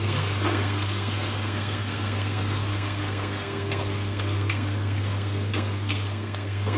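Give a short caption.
Metal spatula stirring and scraping masala paste frying in a kadai.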